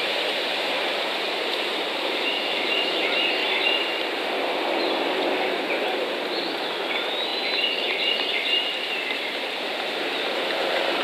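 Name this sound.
bird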